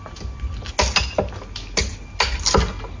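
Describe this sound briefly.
Irregular clinks and knocks of hard items, metal or glass, being handled.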